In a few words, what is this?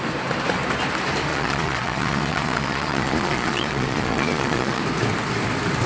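model train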